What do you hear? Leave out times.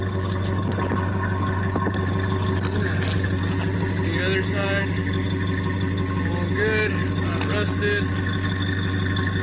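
Car engine, the 1969 Buick Electra's V8, idling steadily with an even hum. Faint voices are heard now and then.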